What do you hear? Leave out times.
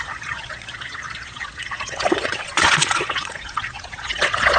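Muddy water trickling and running through a woven bamboo fish trap set in a small channel, with several louder splashes.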